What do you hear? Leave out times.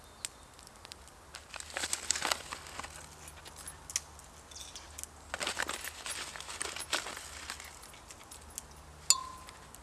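Small wood campfire crackling under a hanging kettle, with scattered sharp pops over a steady low rumble and a few faint bird chirps.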